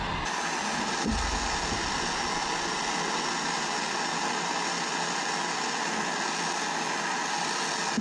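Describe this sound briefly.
Handheld gas torch flame hissing steadily as it heats a buckle to flow hard silver solder.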